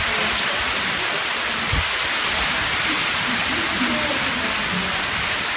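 Steady rain pouring onto a garden lawn and shrubs, a dense, even hiss.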